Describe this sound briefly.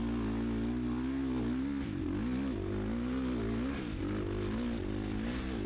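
KTM SX-F Factory Edition motocross bike's four-stroke single-cylinder engine being ridden hard on the track. Its pitch keeps rising and falling as the throttle is opened and closed through the gears.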